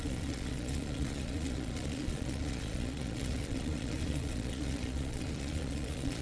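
Steady low mechanical drone of rooftop HVAC equipment running, with an even hum and no separate knocks or clicks.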